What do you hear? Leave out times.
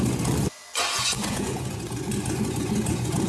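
Chevrolet 5.3-litre LS V8 running on an engine stand just after its first start, idling smoothly.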